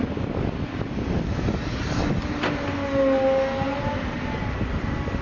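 Volvo EC210BL excavator's diesel engine running under load as it swings back and digs into a pile of clay, with wind on the microphone. A sharp knock about two seconds in, then a high hydraulic whine for about a second and a half as the bucket digs into the pile.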